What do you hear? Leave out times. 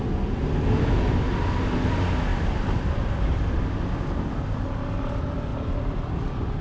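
A car driving along a road, heard from a camera mounted on its bonnet: a steady rumble of engine, tyres and wind on the microphone.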